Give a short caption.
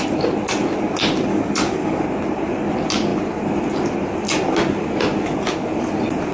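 Close-up eating sounds of a man eating fried chicken by hand: wet lip smacks and mouth clicks while chewing and pulling meat from the bone, coming at irregular moments, some in quick pairs, over a steady low room hum.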